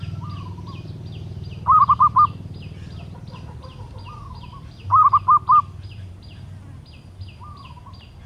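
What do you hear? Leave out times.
Female zebra dove calling for a male.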